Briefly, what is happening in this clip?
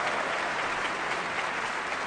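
Sustained applause from a concert-hall audience and the orchestra's players, holding at a steady level throughout.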